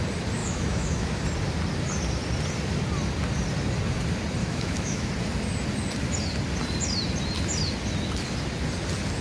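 Outdoor ambience: a steady low rumble, with faint bird calls. The calls are short descending chirps, several of them about six and a half to seven and a half seconds in.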